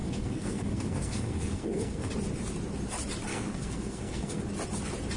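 Pen writing on ruled notebook paper: faint, irregular scratching strokes.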